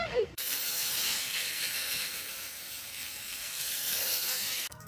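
A steady hiss, lasting about four seconds and cutting off suddenly near the end, opened by a brief high cry that falls in pitch.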